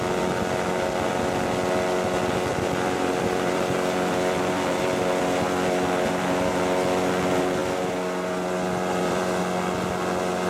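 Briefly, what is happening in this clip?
Airboat's engine and big air propeller running loud and steady at speed.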